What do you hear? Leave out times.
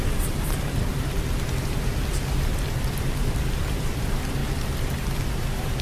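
Steady rain, an even hiss with scattered faint drop ticks, over a steady low hum.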